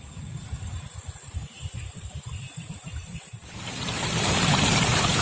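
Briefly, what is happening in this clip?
Riverside outdoor sound: two runs of faint, short, falling bird chirps over a low, uneven rumble.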